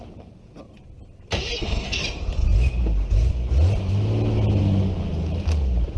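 Jeep CJ7 engine running as the Jeep drives. It comes in suddenly much louder about one and a half seconds in, then revs with its pitch rising and falling.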